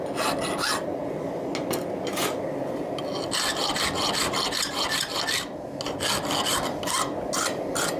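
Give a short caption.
Hand file cutting across the edge of a forged metal hasp clamped in a filing vise, easing a light bevel on the long edge and finial.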